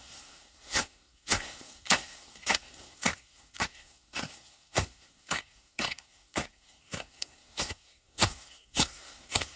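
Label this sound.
hoe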